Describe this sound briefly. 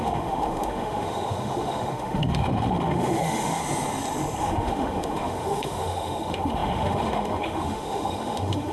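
A scuba diver breathing underwater through a regulator.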